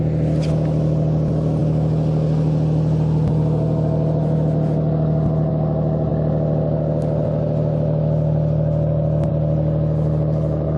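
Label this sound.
boat engine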